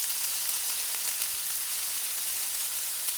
Sound effects > Objects / House appliances
Sizzling food 03
Kitchen cooking sound recorded in stereo.
Cooking, Food, Household, Kitchen